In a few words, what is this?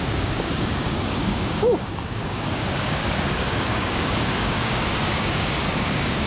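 waterfall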